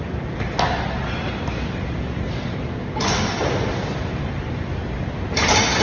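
Rear-delt fly machine in use: its weight stack and arms sliding in short rushing bursts, one faint about half a second in, one about three seconds in, and a louder, longer one near the end, over a steady low hum.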